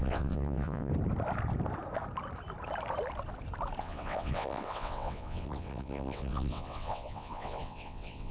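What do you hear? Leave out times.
Wind buffeting the microphone over sea water sloshing and splashing, with scattered knocks and rattles throughout.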